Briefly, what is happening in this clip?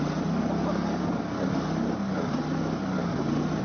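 Gas golf cart engine revving under load while the cart is stuck on a mound with one wheel off the ground, the wheels spinning without getting traction.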